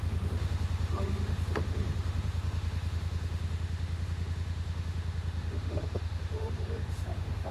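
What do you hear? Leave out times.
Polaris Sportsman 850 XP ATV's parallel-twin engine idling steadily.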